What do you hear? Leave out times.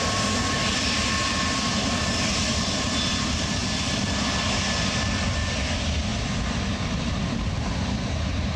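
Airbus A310-304's twin General Electric CF6-80C2 turbofans spooling up from idle toward takeoff thrust as the jet starts its takeoff roll. Steady jet rumble that grows louder.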